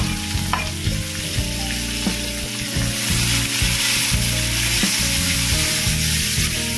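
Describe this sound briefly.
Chopped shallots, garlic, chilies and tomatoes sizzling in hot oil in a nonstick wok, with a spatula stirring and scraping against the pan in short ticks and knocks.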